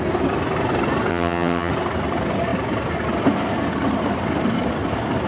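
Train on the move, heard from on board: the steady drone of Class 37 locomotive 37109's English Electric V12 diesel mixed with wheel-on-rail noise.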